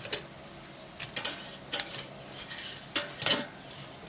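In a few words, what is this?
kitchen tongs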